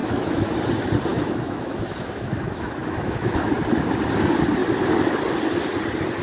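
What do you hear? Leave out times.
Sea surf washing onto the shore in a steady wash of noise that swells now and then, with wind buffeting the microphone.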